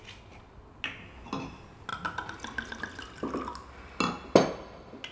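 Wine poured from a bottle into a glass, the gurgle rising slightly in pitch for about a second, between light clinks and knocks of glass and bottle on the counter; the loudest knock comes about four seconds in.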